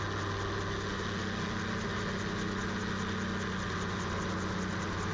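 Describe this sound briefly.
Rotax 582 two-stroke twin engine of a gyroplane running steadily at cruise power in flight, heard from on board, driving the pusher propeller.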